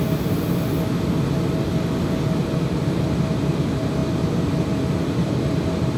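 Steady low hum of an idling vehicle engine, with a faint steady whine above it.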